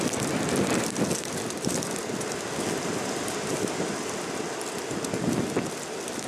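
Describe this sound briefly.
Blizzard wind gusting across the microphone, with fine ticks of wind-driven snow striking the camera.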